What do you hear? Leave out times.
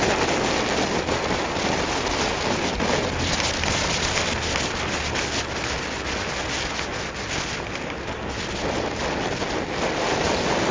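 Wind rushing over the microphone of a motorcycle-mounted camera at road speed, with the motorcycle's engine running steadily underneath.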